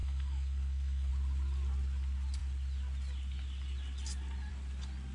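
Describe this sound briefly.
Caught native frogs calling together in a steady low drone, with faint higher chirps and calls scattered over it.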